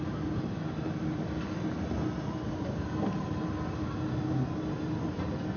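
Steady mechanical rumble with a low, even hum and a few faint clicks.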